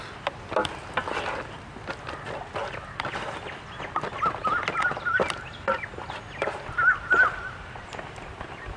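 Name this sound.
food handling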